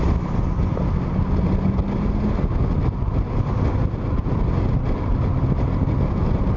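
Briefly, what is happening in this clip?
Car driving at a steady cruise: the engine running with a low drone, with wind and road noise rushing over an outside-mounted microphone.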